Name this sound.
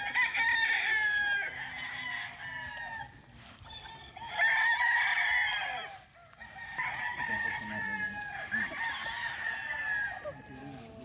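rooster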